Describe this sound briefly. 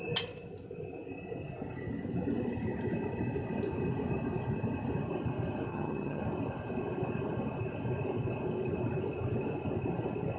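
Reddy forced-air torpedo heater running while it burns preheated waste motor oil.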